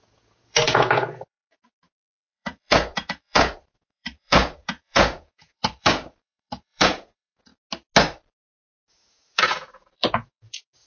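Hammer striking a punch against a rusted RPG-7 part clamped in a steel bench vise: about ten sharp metal knocks at irregular intervals, each a single hit. A brief rough scrape comes half a second in, and a few lighter scrapes and clicks near the end.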